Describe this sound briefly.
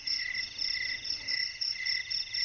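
A chorus of night insects chirping steadily, several calls layered together.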